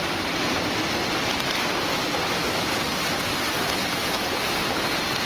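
Steady, even rushing noise of a moving train car, heard through its open window.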